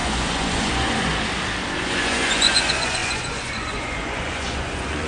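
Steady rush of road traffic, with a quick run of high, fading pings about two and a half seconds in.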